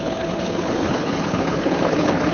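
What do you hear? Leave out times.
Ford 5610S tractor's diesel engine running as it pulls a box blade along a gravel driveway, with a noisy gravel-scraping haze under the engine note.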